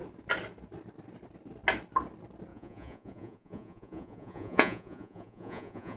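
Three faint, sharp clicks, under a second, about one and a half and about four and a half seconds in, of a pouring jug and utensil knocking against a ceramic mixing bowl as melted chocolate sauce is poured into cake batter.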